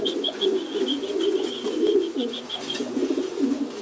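Buchón Gaditano pouter pigeons cooing continuously, a dense low warbling. Over it, for about the first three seconds, a high rapid chirping runs at about five chirps a second and then stops.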